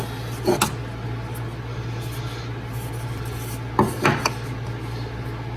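Wooden calendar blocks being handled and set down on a countertop: a few light knocks near the start, then two sharp wooden clacks in quick succession about four seconds in, over a steady low hum.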